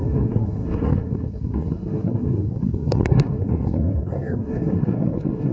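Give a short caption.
Wind buffeting the microphone, a loud low rumble that swells and fades, broken by a few sharp clicks.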